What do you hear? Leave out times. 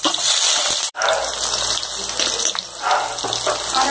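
Cumin seeds and raw mango pieces sizzling in hot oil in a kadhai, stirred with a steel ladle that clicks against the pan a few times.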